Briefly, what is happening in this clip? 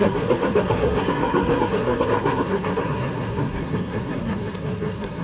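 Steam locomotive working, its exhaust chuffing in a rapid, even beat that slowly fades as it draws away.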